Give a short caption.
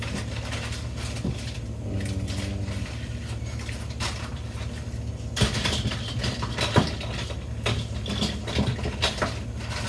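Scattered light clicks, taps and rustling of small objects being handled, over a steady low hum.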